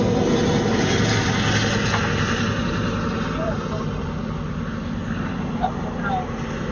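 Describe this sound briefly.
Steady low drone inside a vehicle cab, the engine running, with no clear voice over it.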